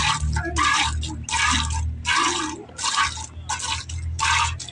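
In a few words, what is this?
cow milking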